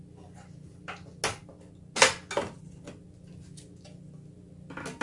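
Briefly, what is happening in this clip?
Scattered clicks, knocks and light scrapes of hands working a PCI sound card loose and out of its slot in a desktop tower case.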